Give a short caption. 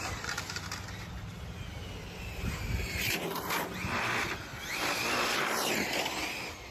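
Hobao 1/8 GTB on-road RC car's 2700KV brushless motor and spur-gear drivetrain whining, with tyre hiss on the asphalt, rising and falling in pitch as the car speeds about.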